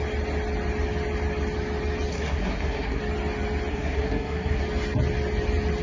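Steady low hum with a faint steady tone through it, and one sharp knock about four and a half seconds in.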